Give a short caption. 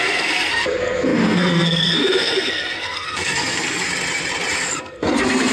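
Bench drill press running as a cobalt twist drill bores through a stainless steel plate, a steady machine noise with a high whine from the cut.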